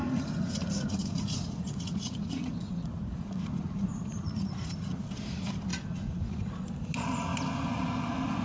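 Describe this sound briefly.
Outdoor backyard ambience with chickens clucking and small birds chirping, and a few sharp clicks.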